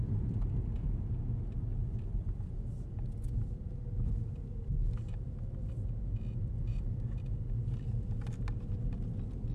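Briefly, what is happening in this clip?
Steady low rumble of a car driving slowly on a wet road, heard from inside the cabin, with a few light clicks.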